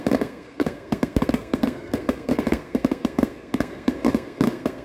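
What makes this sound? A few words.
fireworks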